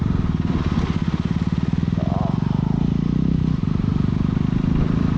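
Motorcycle engine running steadily at an even, moderate pace. It is heard close up from the bike being ridden.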